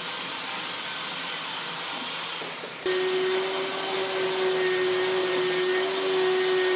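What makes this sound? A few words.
power tool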